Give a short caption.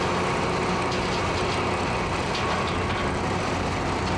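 John Deere 892D LC tracked excavator's diesel engine running steadily as the boom and bucket are worked, with a few faint ticks over the steady hum.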